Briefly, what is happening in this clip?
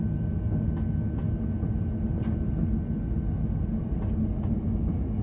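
Škoda RegioPanter electric multiple unit running, heard from the driver's cab: a steady rumble of wheels on track with a faint, slightly drifting traction whine and occasional clicks.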